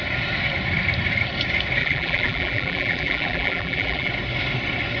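CFR Class 060-DA (LDE2100) Sulzer diesel-electric locomotive running steadily as it slowly hauls a freight train. Under the low engine drone there is a continuous high whistle, the sound that earned this unit its nickname "Fluieroasa" (the whistler).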